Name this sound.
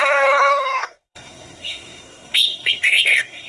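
rooster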